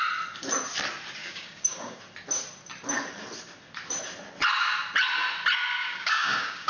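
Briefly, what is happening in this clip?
A Boston Terrier puppy and a corgi playing rough: barks, yips and whimpers over scuffles and short clicks.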